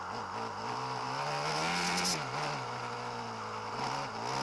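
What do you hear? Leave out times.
Small petrol engine of an off-road vehicle driving over rough grass, revving up and down with the throttle.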